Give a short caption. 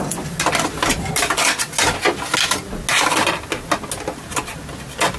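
Irregular light clicks and knocks as a CD is handled and loaded into a laptop's side optical drive tray.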